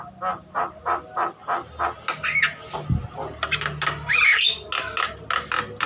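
Javan myna calling excitedly: a rapid series of short harsh notes, about three a second, then louder, varied squawks in the second half, the agitated calling of a bird in full display.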